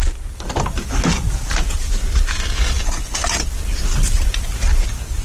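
Car door being opened and things handled inside the car: a few sharp clicks and knocks over a steady low rumble.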